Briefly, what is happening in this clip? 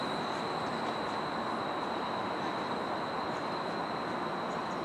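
A 2002-built Škoda 10T streetcar rolling slowly into a stop, with a steady rumble of wheels and running gear. A constant high-pitched whine runs alongside it.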